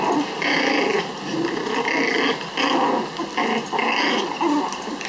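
Pomeranian puppies growling in play as they tug and wrestle, in about five short bursts starting about half a second in.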